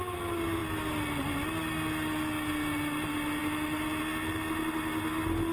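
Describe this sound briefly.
Sports motorcycle engine heard from an onboard camera at track speed.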